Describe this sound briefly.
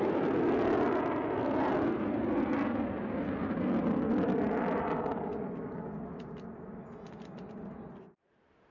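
Fighter jet engine noise.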